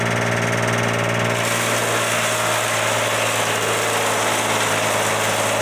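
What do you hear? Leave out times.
Tractor-powered wood and cotton-stalk cutting machine running, a steady engine hum under a loud rough grinding noise as branches are shredded.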